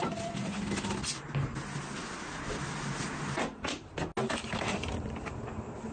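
A trigger spray bottle spritzing foam cleaner in short sprays, then a few sharp knocks a little past halfway.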